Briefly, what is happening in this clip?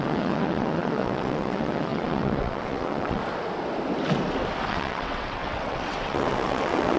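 Whitewater rapids rushing and splashing around an open canoe as it paddles through them.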